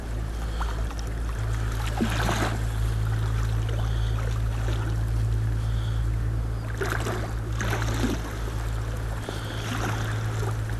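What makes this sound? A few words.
boat engine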